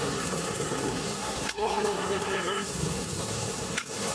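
A vehicle horn sounds once, one steady tone held for about a second, over the steady sizzle of food frying on a hot iron griddle. A sharp knock comes just before the horn and another near the end.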